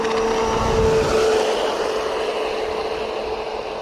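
Traxxas M41 radio-controlled speed boat on 6S power running on a warm-up pass, its brushless motor giving a steady whine over the hiss of the hull and spray on the water. It grows louder about a second in and eases off slightly after.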